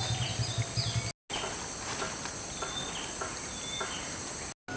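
Steady high-pitched insect drone with short, falling bird chirps over it. A low rumble runs in the first second or so, and the sound cuts out completely for an instant twice.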